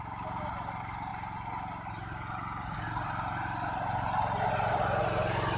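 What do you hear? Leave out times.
Weima 13 HP walk-behind mini tractor's engine running steadily as it pulls a tine cultivator through dry soil, growing louder as it comes closer.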